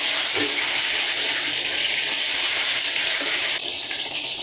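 Butterflied dried milkfish (daing na bangus) frying in a pan of hot oil: a loud, steady sizzling hiss.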